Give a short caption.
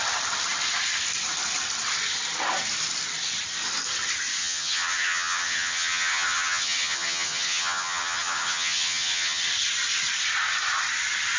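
Handheld shower spraying water onto a muddy springer spaniel in a shower tray: a steady hiss of running water that shifts in tone now and then.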